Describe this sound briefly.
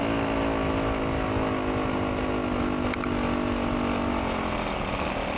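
VeloSoleX moped's small two-stroke engine running under way with a steady buzz.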